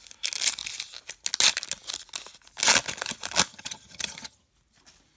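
Foil wrapper of a Topps Star Wars trading card pack being torn open and crinkled by hand, in several tears that stop about three-quarters of the way through.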